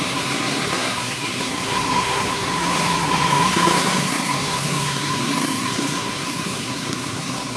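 A motor vehicle's engine hum swells to its loudest about three and a half seconds in and then slowly fades, as a vehicle passing by would. A thin steady high tone runs alongside it from about one and a half seconds in.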